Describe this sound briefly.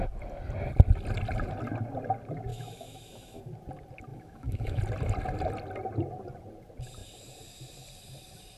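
Scuba diver breathing underwater through a regulator: a hiss on each inhale and a low bubbling rumble as each exhaled breath escapes, about four breaths.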